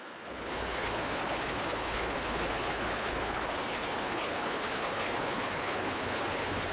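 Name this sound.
river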